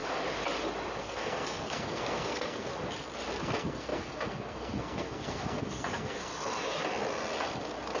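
Moving train carriage running along the track, heard from its open doorway: a steady loud rumble of wheels on rails with irregular clicks and knocks.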